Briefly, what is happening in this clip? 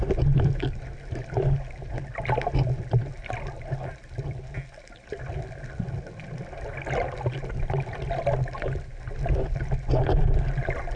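Water sloshing and gurgling around an underwater camera as a snorkeler swims, with irregular knocks and splashes.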